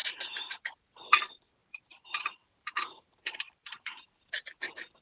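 Pine nuts being sprinkled onto a plated crepe: a scatter of light, irregular ticks as they land.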